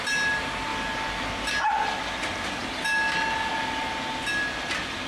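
Italian level-crossing warning bells (FS 64 crossing, two bells) ringing, struck repeatedly at an uneven rhythm with a lingering metallic tone, as the crossing warns of an approaching train. One louder, sharper sound about two seconds in.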